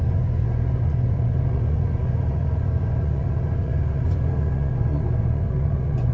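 Small riding lawn tractor engine running steadily at a constant speed, a low even drone. A few faint clicks sound over it.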